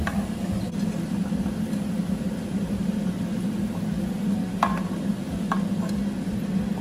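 Fried onions being scooped out of hot ghee in a nonstick pan with a metal spoon: a few light clicks and taps of the spoon on the pan, over a steady low hum and faint sizzling.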